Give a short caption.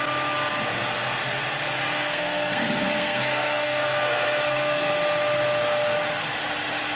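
CNC wood turning lathe cutting twist grooves into a long wooden column: the spindle motor runs with a steady whine over the hiss of the cutter working the wood.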